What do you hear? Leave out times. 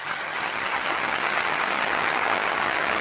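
Concert audience applauding after a symphonic band piece.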